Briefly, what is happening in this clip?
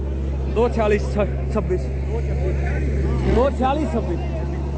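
A tractor engine running steadily under the voices of a crowd of men talking and calling out.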